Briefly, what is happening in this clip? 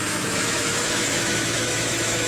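Farm tractor's diesel engine running steadily while it hauls a loaded trolley through deep mud.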